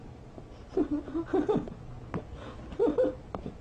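A person laughing quietly in short bursts of three or four quick 'ha' pulses, about once every second and a half, with a few light knocks in between.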